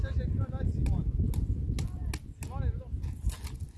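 Wind rumbling on the microphone, with a few sharp clicks and knocks as a metal tool is worked in the embers of an open wood fire pit. Faint high-pitched voices come and go.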